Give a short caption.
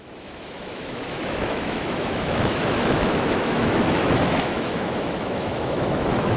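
Ocean surf washing onto a beach, recorded through a camera's built-in microphone and distorted.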